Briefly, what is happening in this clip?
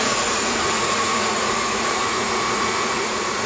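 Abrasive chop saw starting suddenly.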